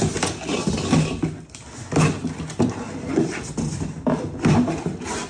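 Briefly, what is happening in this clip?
Cardboard box being cut open with a knife and its flaps pulled back: scraping and rustling of cardboard, with a few sharp knocks.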